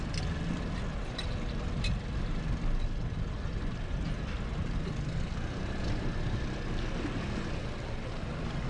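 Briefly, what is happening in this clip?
Boat engine running steadily.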